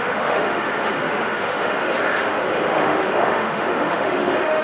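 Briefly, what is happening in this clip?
Boeing 737 jet engines heard from a distance while the airliner taxis.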